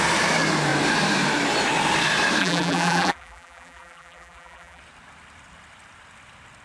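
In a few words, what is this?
train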